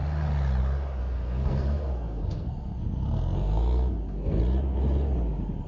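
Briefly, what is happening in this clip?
A 4x4 off-road vehicle's engine revving again and again as it works through an off-road course.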